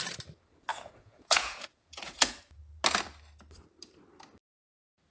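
Aluminium coffee capsules clicking and clinking as a hand rummages through a capsule holder: about six sharp clicks, with a low hum under them around the middle. The sound cuts off suddenly near the end.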